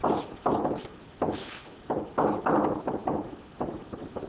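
Stylus tapping and scraping on a tablet screen while handwriting words, a dozen or so short irregular strokes.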